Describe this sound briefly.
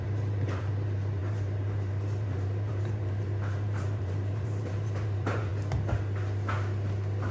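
A steady low electrical hum, with a few faint light taps.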